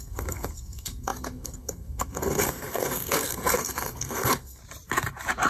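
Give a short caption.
Cardboard and paper packaging being cut open with a utility knife and handled, with scattered clicks and scrapes.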